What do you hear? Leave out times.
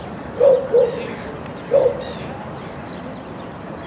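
A dog barking.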